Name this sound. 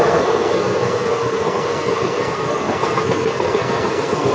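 passenger train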